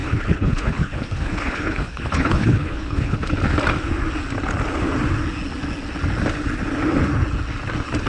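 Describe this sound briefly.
Wind buffeting the microphone in uneven gusts, a loud rumbling noise that rises and falls.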